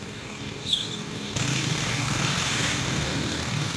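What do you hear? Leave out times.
Motorcycle engine running while riding along, with wind noise on the microphone.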